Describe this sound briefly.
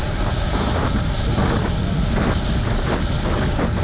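City street traffic heard from a moving bicycle: a steady rumble of passing cars and trucks, with wind buffeting the microphone.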